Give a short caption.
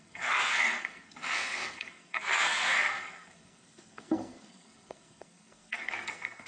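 Small shells slid and shuffled by hand across a wooden tabletop.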